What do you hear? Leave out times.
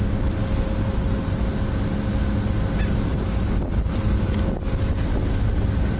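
Wind buffeting the microphone on an open ferry deck over the steady drone of the ferry's engines, with a constant hum.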